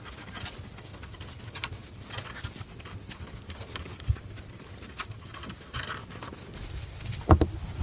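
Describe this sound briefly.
Wooden ladder poles and rungs being handled and tied together: scattered small clicks, scrapes and rustles.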